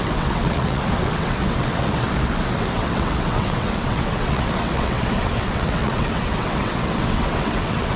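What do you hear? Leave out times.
Small woodland waterfall and stream rushing steadily over rocks into a pool.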